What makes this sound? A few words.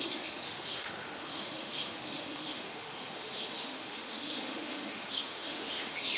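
birds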